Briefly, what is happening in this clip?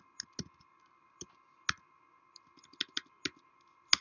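Irregular sharp clicks, singly and in quick clusters.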